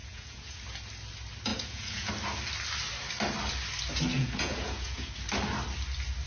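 Egg and potatoes frying in oil in a pan, sizzling steadily as they are stirred with a spoon and a spatula, with a few sharp knocks of the utensils against the pan. Chicken nuggets fry in a second pan alongside.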